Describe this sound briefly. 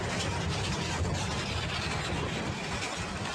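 Road and vehicle noise from two spliced clips. First comes a steady noisy outdoor sound of trucks on a road.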